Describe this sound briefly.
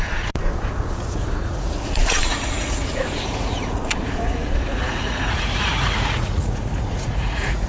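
Wind rumbling on the microphone, with fishing rod and reel handling noise.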